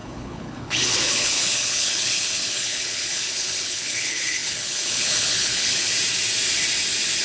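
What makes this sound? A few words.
angle grinder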